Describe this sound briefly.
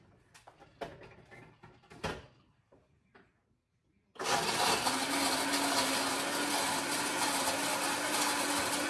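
A few light clicks and knocks.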